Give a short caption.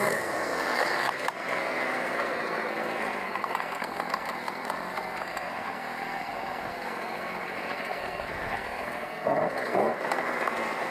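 Stihl FS 55 brush cutter's two-stroke engine running at high speed as the cutting head works through tall grass.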